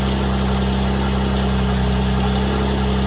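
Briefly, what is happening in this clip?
Cadillac ATS 3.6-litre V6 engine running just after start-up, heard from under the car by the rear differential and exhaust.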